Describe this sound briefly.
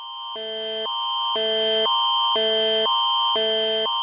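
US Emergency Alert System alert.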